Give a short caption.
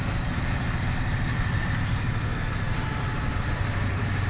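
Heavy truck's diesel engine running steadily at low speed, a low hum heard from inside the cab as the truck crawls along.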